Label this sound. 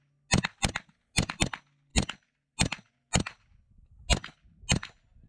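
carbine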